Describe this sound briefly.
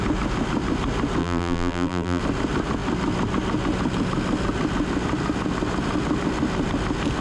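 Cat D3 bulldozer's diesel engine running steadily as the dozer works forward, heard from the operator's seat.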